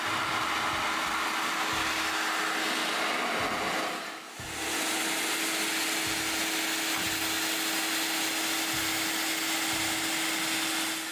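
Konan 1400 W electric pressure washer running, its high-pressure water jet hissing steadily against a car's wheel and bodywork over a steady motor hum. The spray drops out briefly about four seconds in, then resumes.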